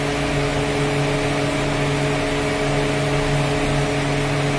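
Steady background hum in the room: several unchanging tones over a light hiss, with no distinct knocks or scrapes.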